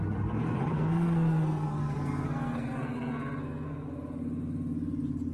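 A vehicle's motor running, its pitch rising in the first second or so and then holding fairly steady.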